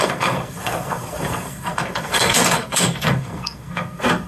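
Metal clicks and knocks of a Buck's traction frame's crossbar rod being set into its clamps on the bed's foot posts and the clamp tightened down, the two loudest knocks about two and a half and three seconds in.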